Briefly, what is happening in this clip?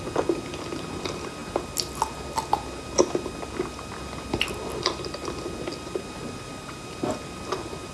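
Close-miked mouth chewing a soft ripe honey banana, with many small wet smacks and clicks of the lips and tongue.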